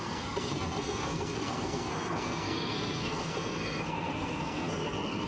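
Steady rumble of tyre and wind noise from a moving car crossing a bridge, heard loud and even throughout.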